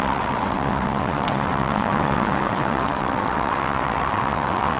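Bombardier Global Express business jet's rear-mounted turbofan engines running at idle as it taxis: a steady, even rushing noise with a low rumble beneath.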